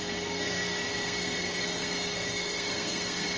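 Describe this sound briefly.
Steady drone of running industrial machinery: an even roar that holds the same level throughout, with a few steady hum tones over it.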